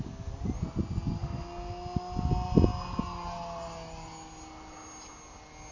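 Radio-controlled P-51D Mustang model plane in flight: its motor and propeller give a steady whine that rises in pitch, peaks about halfway through, then sinks and fades as it flies away. Wind buffets the microphone in the first half, loudest about three seconds in.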